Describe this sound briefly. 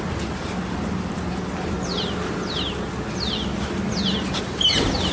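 Roti dough being slapped back and forth between the palms to flatten it for the tandoor.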